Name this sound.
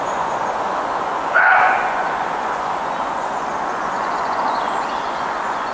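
roe deer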